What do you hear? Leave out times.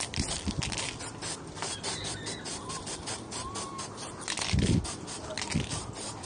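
Aerosol spray can of clear coat hissing in many short bursts in quick succession, with a few duller thumps among them.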